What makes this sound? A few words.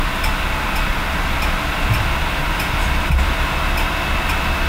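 ticking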